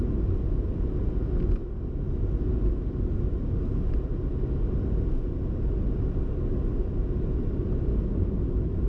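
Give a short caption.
Car being driven on a country road, heard from inside the cabin: a steady low rumble of engine and tyres, with a few brief dips in level.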